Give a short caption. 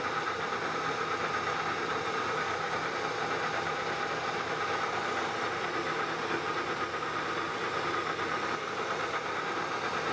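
Milling machine spindle running steadily with a steady whine, a center drill turning in it to spot-drill and countersink hole positions.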